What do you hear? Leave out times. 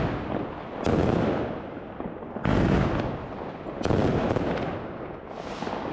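Fireworks going off without a break.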